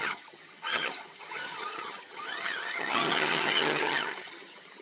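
Drivetrain of a Traction Hobby Cragsman Pro 1/8-scale RC crawler whining, its pitch rising and falling as the throttle is worked, over splashing water as it wades through a stream. The whine cuts out just after the start, then returns about a second in for a few seconds.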